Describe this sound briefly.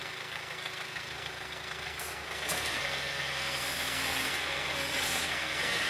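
Backhoe loader's diesel engine idling steadily.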